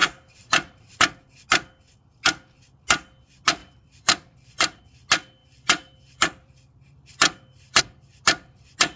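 Soft-faced hammer blows, about two a second and some eighteen in all, on a long steel bar set against a freeze plug in a Jeep 4.0 engine block: sharp knocks each with a brief faint ring, stopping about a second before the end. The plug barely budges under these softer blows.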